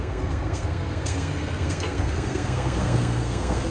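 Mercedes-Benz Citaro city bus idling at a stop, a steady low engine rumble, with a few short sharp clicks in the first two seconds.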